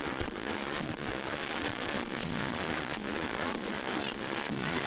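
Fireworks going off: about a dozen sharp, irregularly spaced bangs and pops over a few seconds, over steady background noise.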